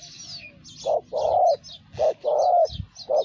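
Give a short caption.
Spotted doves cooing.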